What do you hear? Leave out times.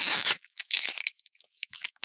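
Foil Pokémon booster pack wrapper being torn open and crinkled in the hands, in several spells of crackling.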